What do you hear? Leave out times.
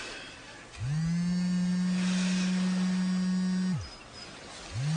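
Mobile phone on vibrate buzzing with an incoming call.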